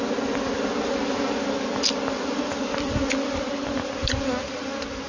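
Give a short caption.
A swarm of honeybees buzzing around their opened wild nest: a steady, even hum, with a few short sharp clicks and taps scattered through.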